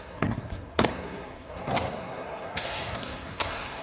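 Skateboard wheels rolling on concrete, with about half a dozen sharp clacks and thuds of the board hitting the floor, ringing in a large indoor skatepark hall.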